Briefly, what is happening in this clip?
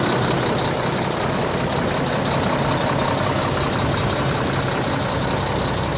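Mack E7 12.0-litre inline-six turbo diesel in a Mack CX613 truck idling steadily.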